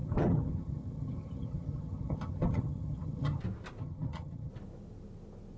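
A car door slams shut with a heavy thump, followed by a run of lighter clicks and knocks, like a door latch and handling.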